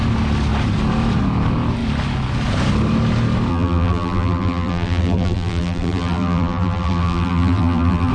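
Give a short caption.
Boat motor running steadily.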